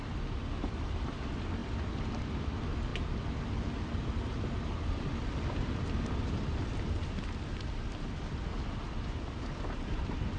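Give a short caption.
Off-road vehicle driving slowly over a rough dirt trail: a steady low rumble of engine and tyres, with wind buffeting the microphone and a few light clicks.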